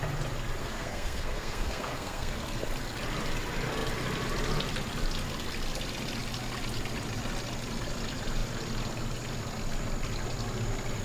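Water running, pouring and trickling steadily, with a fluttering, uneven level.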